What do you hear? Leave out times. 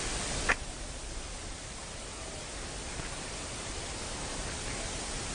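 Loud, steady hiss of noise from the nest camera's microphone.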